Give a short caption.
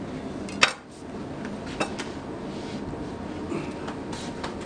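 Steady room hum with scattered knocks and taps of tuna and a knife being set down and handled on a wooden sushi counter.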